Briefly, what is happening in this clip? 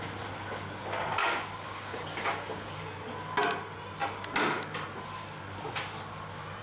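Kitchen clatter: about seven scattered knocks and clinks of dishes and cupboard doors over a steady low hum.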